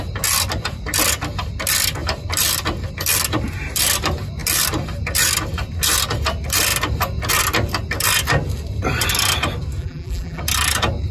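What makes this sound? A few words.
ratchet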